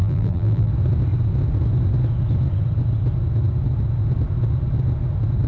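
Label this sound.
rumble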